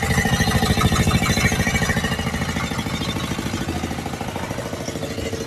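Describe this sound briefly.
Small Yanmar diesel engine running on its first test run after an overhaul to cure loss of compression from a leaking valve.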